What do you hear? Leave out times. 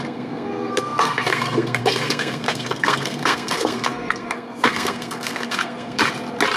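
Steel rod and hammer knocking and scraping against a freshly cast aluminum camlock cap and a steel bowl, breaking the sand core out of the casting: a run of sharp, irregular metallic clinks and taps.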